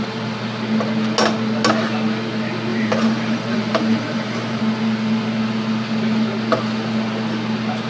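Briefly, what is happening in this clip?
Bacon frying in a pan of hot rendered fat, crackling with scattered sharp pops over a steady low hum.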